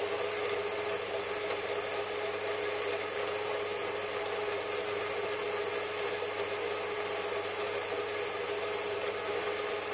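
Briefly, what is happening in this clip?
DIY 3D-printed espresso grinder with Mazzer 64 mm flat burrs running, its motor humming steadily as the burrs grind coffee beans and the grounds pour into the catch bin.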